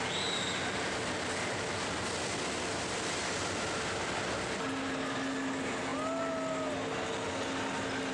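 Loud, steady din of amusement rides running inside a large exhibition hall: a dense rumbling noise with a steady hum. A short squeal rises and falls about five and a half seconds in.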